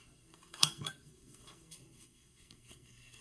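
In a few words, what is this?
eating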